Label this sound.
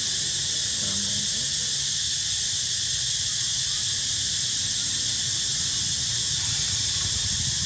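insects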